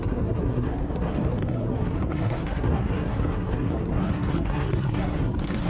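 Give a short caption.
Harley-Davidson V-Rod's liquid-cooled V-twin running at a steady cruising speed, mixed with strong wind rushing over the microphone.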